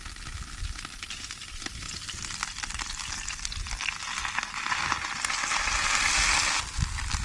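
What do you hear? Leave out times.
Food sizzling in a frying pan on a portable gas stove.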